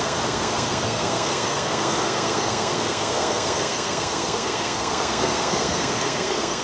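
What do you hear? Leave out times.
Steady rain falling, an even hiss with no separate drops or other events standing out.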